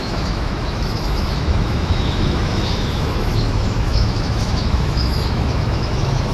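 Steady city street ambience: a low, even traffic rumble with a few faint, short high chirps over it.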